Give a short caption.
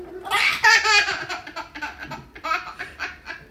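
A toddler laughing in high-pitched, pulsing bursts.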